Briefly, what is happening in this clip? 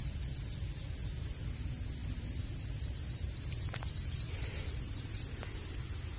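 A steady, high-pitched insect chorus over a low rumble of wind.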